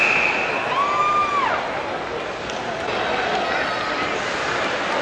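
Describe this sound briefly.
Ice hockey arena sound during live play: crowd chatter with individual shouts, and knocks of sticks and puck on the ice.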